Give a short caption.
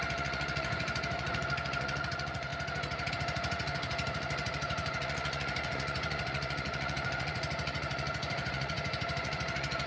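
Outrigger boat's engine running steadily while towing an inflatable tube.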